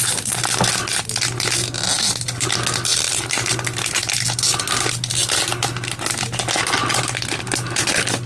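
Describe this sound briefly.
Pokémon booster pack being torn open by hand.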